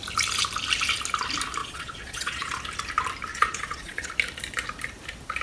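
Hot melted ghee (clarified butter) being poured from a pot through cheesecloth into a jar: a faint, continuous trickle with many small drips and splashes, thinning out near the end.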